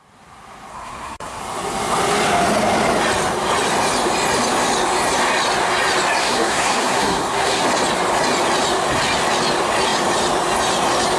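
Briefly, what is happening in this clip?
Rajdhani Express LHB passenger coaches passing close at high speed: a loud, steady rush of wheels and air with a rhythmic clickety-clack of wheels over rail joints.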